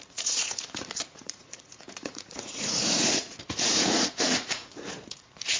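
Clear packing tape being peeled and ripped off a cardboard box, in a series of rasping tears, the longest and loudest around three and four seconds in.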